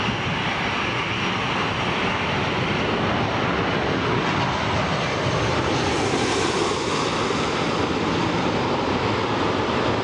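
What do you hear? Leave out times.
Jet engines of a taxiing four-engine Airbus A340 airliner, a steady rumble with a faint high whine.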